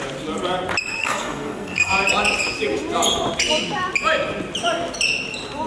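Badminton hall ambience: sharp racket hits on shuttlecocks, the clearest about one and two seconds in, with short squeaks of court shoes on the floor and voices echoing in the hall.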